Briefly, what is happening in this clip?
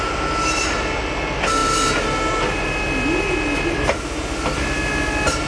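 Heavy diesel engine, most likely the bus's, running steadily at idle, with short high-pitched tones coming and going over it and a few clicks.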